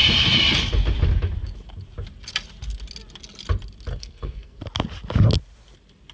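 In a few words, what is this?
starter motor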